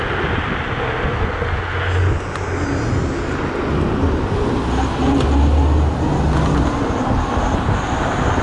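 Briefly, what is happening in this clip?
Steady wind noise rushing over the microphone of a rider on a Dualtron electric scooter at speed, with street traffic mixed in.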